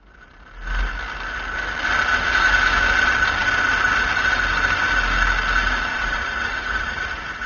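Line trolley running along an overhead ground wire: a steady mechanical whir with a high, even hum that starts about a second in.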